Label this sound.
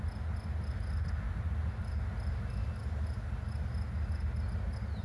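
diesel locomotive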